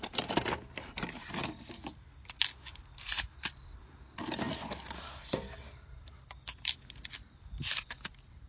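Shotgun shells being thumbed into the magazine tube of a Mossberg 500 pump shotgun: a run of irregular metallic clicks and scrapes.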